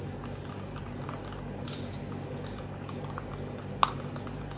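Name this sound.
stir stick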